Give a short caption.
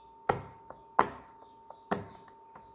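Silicone pop-it fidget toy having its bubbles pushed through one at a time by a finger.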